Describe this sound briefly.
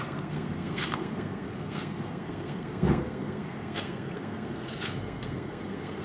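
Knife blade knocking and cutting into a durian's spiky husk on a wooden chopping block as it is pried open.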